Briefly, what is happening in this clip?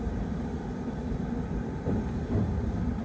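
Kintetsu 1620 series electric train running along the track: a steady rumble of wheels and running gear with a low hum underneath.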